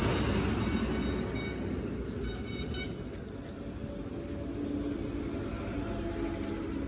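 Diesel rushing from a pump nozzle into a truck's fuel tank: a loud, steady, noisy rush over a low rumble.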